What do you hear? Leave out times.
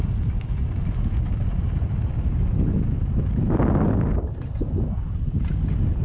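Loud wind buffeting on a helmet-mounted camera's microphone as a mountain bike descends a dirt trail at speed, mixed with knocks and rattles from the bike over rough ground.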